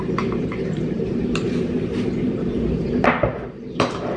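Metal spoon working sugar in a ceramic mug: a few light scrapes and ticks, then two sharp knocks of the spoon against the mug about three and four seconds in, over a steady low hum.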